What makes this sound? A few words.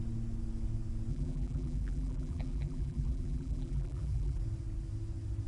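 trolling motor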